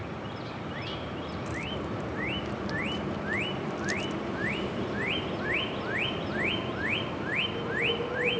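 A bird singing a steady series of about fifteen quick rising whistled notes, roughly two a second, over steady low background noise.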